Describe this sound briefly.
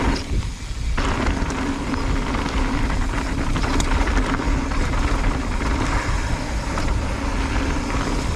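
Mountain bike rolling fast down a dirt and gravel trail, with steady wind rush on the microphone and tyre and bike rattle. The noise briefly drops away several times.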